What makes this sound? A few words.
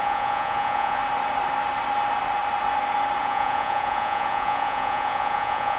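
cooling fan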